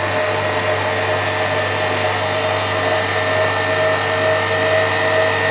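Electric stand mixer running steadily at speed, its motor whining as the whisk beats eggs in a stainless steel bowl while sugar is added gradually.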